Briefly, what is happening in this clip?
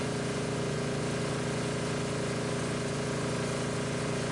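Diesel engine of an Ingersoll-Rand MC-2A rotary air compressor running steadily under load as the compressor builds receiver tank pressure toward about 150 psi.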